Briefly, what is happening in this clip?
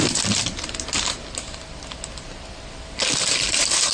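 Clear zip-top plastic bags crinkling as they are handled.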